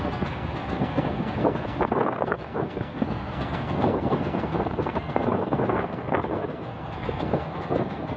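An Indian Railways goods train's open-top freight wagons rolling past: a steady rumble of steel wheels on rail, with louder clatters coming and going as wheel sets pass.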